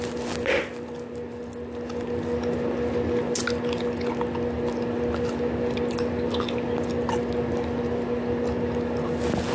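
Bubblegum chewed with the mouth close to the microphone: wet squishing and smacking with small clicks, and two sharper pops, about half a second in and near the end. A steady low hum runs underneath.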